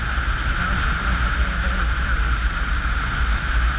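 Steady wind rush over the microphone with the low drone of a motorcycle's engine and tyres, cruising at highway speed.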